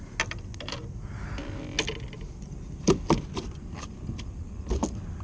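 Scattered, irregular clicks and knocks of a landing net and spinning rod being handled on a kayak as a hooked fish is netted, over a steady low rumble.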